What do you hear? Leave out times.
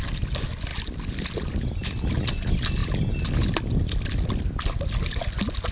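A hooked pickerel thrashing and splashing at the surface as it is reeled in to the kayak: a busy run of sharp splashes and clicks over a low rumble.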